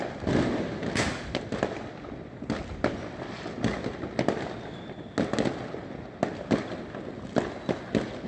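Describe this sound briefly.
Fireworks going off in many places at once: a dense, irregular run of bangs and pops, some louder than others, with no pause.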